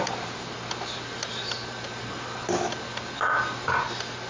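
A metal stirring utensil clinks against the side of a steel stockpot a few times, the loudest knock about three and a half seconds in, with a brief metallic ring.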